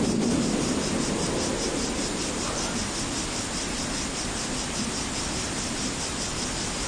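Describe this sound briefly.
Rain-and-thunder ambience.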